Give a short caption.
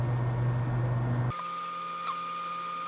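Steady electric fan hum from a bench fume extractor.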